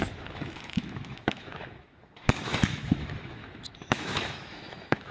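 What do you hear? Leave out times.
Consumer fireworks going off in a rapid string of sharp bangs and crackling reports as comets rise and shells burst.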